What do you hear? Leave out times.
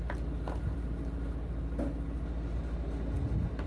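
Steady low hum and rumble of background machinery, with scattered light clicks and taps of plastic toys and food being handled at the table.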